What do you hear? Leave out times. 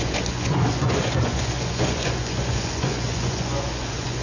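Battered lobster deep-frying in a pot of hot oil, a steady sizzle, with irregular bursts of rustling and handling noise from a plastic bag of coating through the first three quarters or so.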